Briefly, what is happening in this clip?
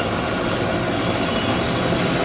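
Engine and road noise from riding in a motor vehicle along a town street, with small motorcycle engines in the traffic around it.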